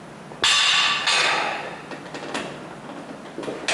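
A barbell loaded with weight plates set down on the gym floor, landing with two loud metallic clanks in quick succession about half a second apart, each ringing out, then a few lighter knocks as it settles.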